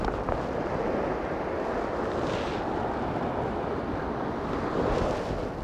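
Steady rushing of sea surf and wind, swelling about two and a half seconds in and again near five seconds.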